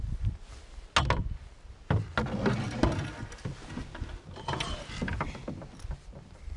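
Wooden paddle and landing-net handle knocking and scraping against an aluminum canoe, a few sharp clunks spread through, after a splash of water as the paddle comes out at the start.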